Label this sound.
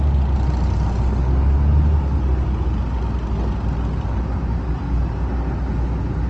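diesel engine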